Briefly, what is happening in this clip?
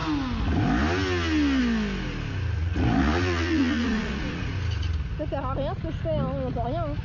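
Motorcycle engine idling, with throttle blips that rise and fall in pitch.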